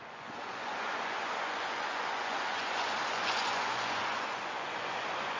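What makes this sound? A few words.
traffic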